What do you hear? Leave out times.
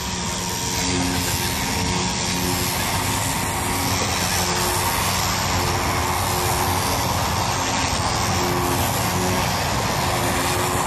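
Blade 150S radio-controlled helicopter in flight.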